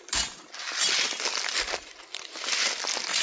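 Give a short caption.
Dry debris crunching and rustling underfoot as people move over loose ground.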